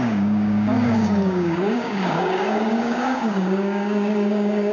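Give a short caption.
Rally car engines revving hard, their pitch climbing and dropping repeatedly through gear changes and lifts as several cars in turn drive through bends.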